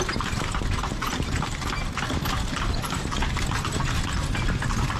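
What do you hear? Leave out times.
Horse's hooves clip-clopping in a quick, even rhythm as it pulls a kalesa (horse-drawn carriage), over a steady low rumble.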